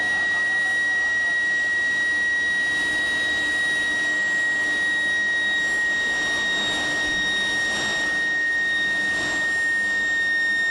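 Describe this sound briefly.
Medium-frequency induction heating furnace running: a loud, steady, high-pitched whine that drifts slightly lower in pitch, with faint knocks now and then.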